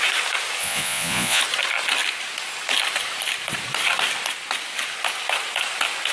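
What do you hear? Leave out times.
A hand patting and pressing a lump of wet clay flat on a leaf.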